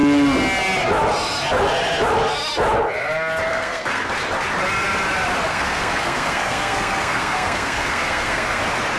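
Loud, wavering animal-like cries, several in the first four seconds, giving way to a steady rushing hiss with a few faint brief tones.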